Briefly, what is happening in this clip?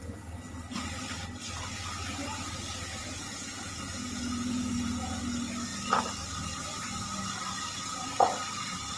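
Kitchen tap running into a stainless steel sink while dishes are washed by hand.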